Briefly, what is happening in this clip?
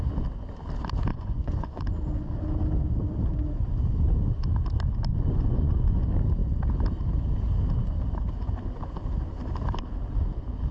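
Wind buffeting the action camera's microphone as a mountain bike rides fast down a dirt trail, with tyre rumble and frequent sharp clicks and rattles from the bike over bumps.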